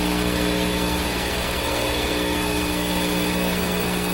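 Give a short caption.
Low steady electrical hum over faint hiss.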